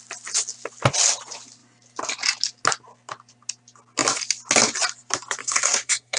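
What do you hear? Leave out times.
Wrapping and packs of a hockey card hobby box being torn and crinkled open in repeated bursts, with cardboard flaps and cards handled and a couple of sharp taps. A low steady hum runs underneath.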